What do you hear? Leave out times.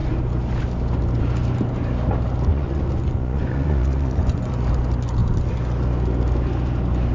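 Fishing boat's engine running with a steady low hum, with sea and wind noise over it.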